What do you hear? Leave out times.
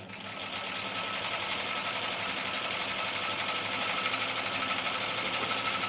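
Chaika-134A household zigzag sewing machine running at speed, stitching a zigzag test seam after repair and stitch adjustment.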